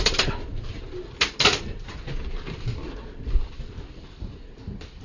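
Two quick rattles of sharp clicks and cracks, each lasting under half a second, about a second and a half apart.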